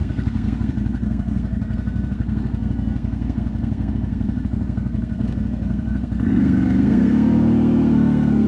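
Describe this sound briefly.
ATV engine running at a low, steady speed.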